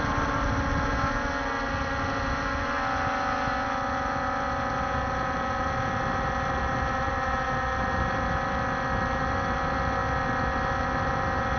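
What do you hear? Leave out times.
Walkera Scout X4 quadcopter's motors and propellers whining steadily in flight, heard from the drone's own onboard camera, over a low rumble.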